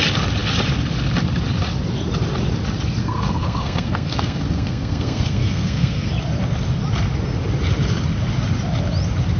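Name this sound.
footsteps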